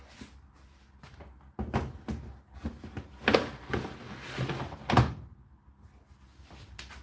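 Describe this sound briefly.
Plastic condensate water container of an Indesit IDC8T3 condenser tumble dryer being slid back into its drawer slot: a run of plastic knocks and scraping, ending in a loud clunk as it is pushed home.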